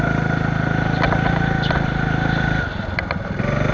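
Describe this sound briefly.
Go-kart engine running hard.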